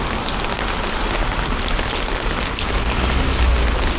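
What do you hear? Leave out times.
Steady rain on a wet town street: an even hiss with scattered ticks of drops and a low rumble underneath.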